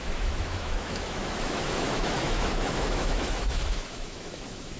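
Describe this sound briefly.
Sea waves breaking and washing in.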